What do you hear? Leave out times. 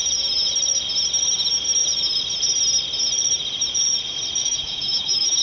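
Evening chorus of insects trilling, a steady high-pitched chirring with at least two singers at different pitches.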